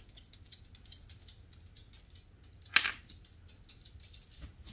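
Small plastic toy figures and cars faintly clicking and tapping as a child handles them on a wooden board, with one louder click about two and a half seconds in.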